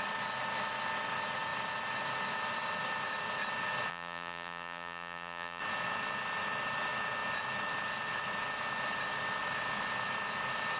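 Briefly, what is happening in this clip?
Colchester Student lathe running under power, its headstock gears whining.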